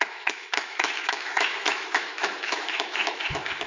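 Audience applauding: many hands clapping, with individual claps standing out, starting to die down near the end.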